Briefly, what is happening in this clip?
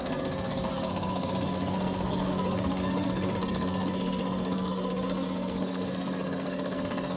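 Milling machine's face-milling cutter head running steadily as it takes a light 0.01 mm skim cut across the face of an outboard crankcase cap: a constant machine hum with a continuous cutting noise.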